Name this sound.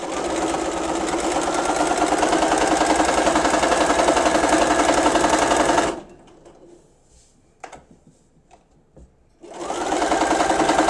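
sewing machine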